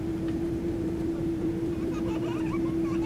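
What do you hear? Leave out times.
Cabin noise of a Boeing 777-200 rolling along the runway: a steady engine drone with a constant hum and low rumble, not spooling up.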